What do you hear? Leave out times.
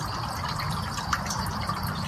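Water from a pump-fed cascade fountain dripping and trickling from small copper pans down into a copper bowl: a steady patter of drops, with a few sharper ticks standing out.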